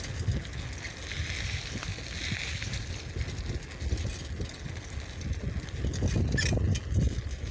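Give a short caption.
Wind buffeting the microphone while riding a bicycle, an uneven low rumble that swells and fades, with a few sharp clicks.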